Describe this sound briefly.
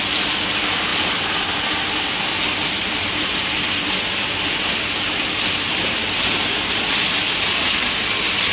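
Automatic sleeve labeling machine and its bottle conveyor running: a steady, hissing mechanical din with frequent light, irregular clicks and knocks.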